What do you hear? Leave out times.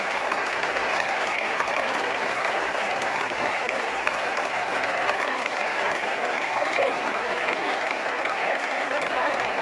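Football stadium crowd cheering a goal: loud yells from fans.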